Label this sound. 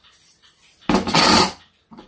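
hammer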